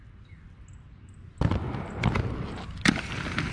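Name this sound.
inline skates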